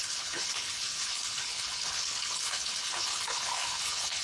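Vegetable Manchurian balls frying in hot oil in a pan: a faint, steady sizzle with scattered crackling pops.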